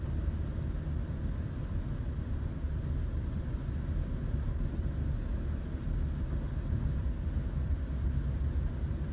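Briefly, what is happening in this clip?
Car driving at highway speed, heard from inside the cabin: a steady low drone of engine and tyre noise.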